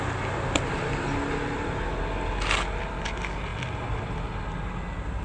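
Cat crunching dry kibble from a plastic tub: a few scattered crunches and clicks, the loudest about two and a half seconds in, over a low steady background rumble.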